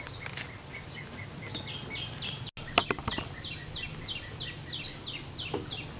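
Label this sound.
bird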